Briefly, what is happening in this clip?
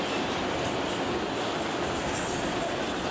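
Freight train of enclosed autorack cars rolling past close by: a loud, steady rumble and clatter of steel wheels on rail.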